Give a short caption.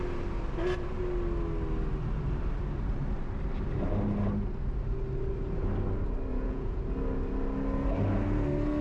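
2018 Chevrolet Camaro ZL1 1LE's supercharged 6.2-litre V8, heard from inside the cabin on track. The engine note falls in steps as the car brakes and downshifts from high speed.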